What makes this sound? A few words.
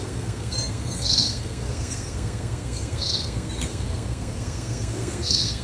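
bird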